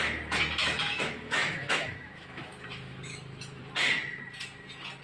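Metal being struck with a hammer during a concrete-mixer bearing job: a quick series of ringing blows, about three a second, over the first two seconds, then a single louder metal clank about four seconds in. A low hum underneath stops about one and a half seconds in.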